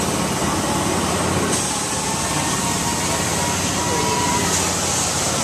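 Steady fairground din of a running kiddie helicopter ride: dense mechanical noise with faint background voices.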